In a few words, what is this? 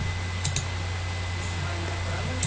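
computer mouse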